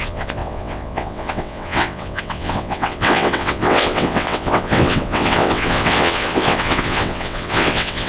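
Clear plastic shrink wrap being peeled off a small cardboard box and crumpled in the hands: a run of crinkling and crackling, busiest in the middle and dying down near the end.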